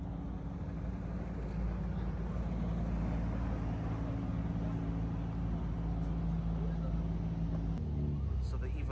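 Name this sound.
car engine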